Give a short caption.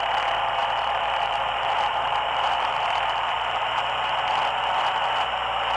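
Steady, loud rush of wind and road noise on a camera mounted to a moving ATV-type vehicle, with a faint engine drone underneath.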